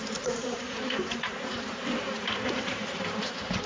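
Honeybees buzzing around an opened Langstroth hive, a steady hum, with a few light clicks.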